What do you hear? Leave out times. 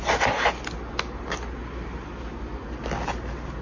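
Tomatoes being sliced and chopped with a wide cleaver-style knife on a plastic cutting board.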